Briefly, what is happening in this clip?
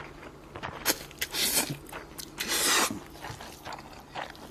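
Close-up eating of bibim-myeon noodles and sliced beef brisket: steady wet chewing and lip smacks, broken by a few longer slurps of noodles.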